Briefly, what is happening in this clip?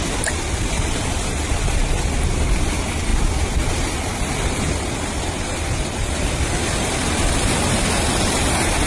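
Steady rushing of sea waves washing through the shallows, with wind rumbling on the microphone.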